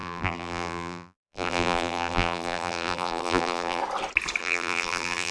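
Engine oil streaming from a car's sump drain into a plastic drain pan: a steady trickling splash, broken by a brief gap of silence about a second in.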